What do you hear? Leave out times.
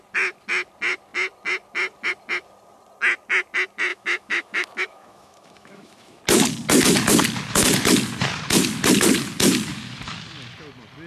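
Two rapid volleys of shotgun fire from several hunters.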